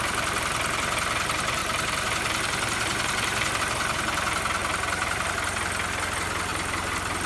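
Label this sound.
tractor engine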